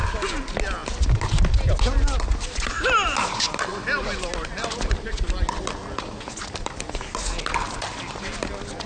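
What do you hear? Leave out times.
Pickleball paddles hitting a plastic ball during a doubles rally: a string of sharp pops at irregular spacing.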